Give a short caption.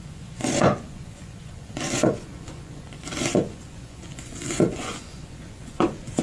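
Large cleaver-style knife slicing an onion on a wooden cutting board.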